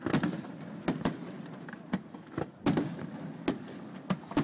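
Aerial firework shells bursting overhead, about ten sharp bangs in five seconds at an irregular pace.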